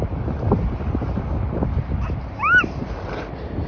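Wind buffeting the microphone, a steady low rumble in gusts. About two and a half seconds in there is one short, high call that rises and falls.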